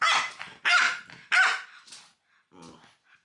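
French bulldog barking three times in quick succession, then a quieter, lower bark about two and a half seconds in, agitated by a finger pointed at it.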